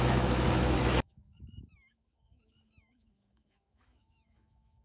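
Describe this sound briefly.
Engine-driven rice-processing machinery running steadily with a heavy low drone.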